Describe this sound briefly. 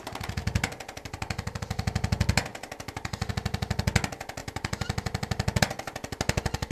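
Handheld electric chiropractic adjusting instrument tapping rapidly against a person's back in a fast, even stream of taps.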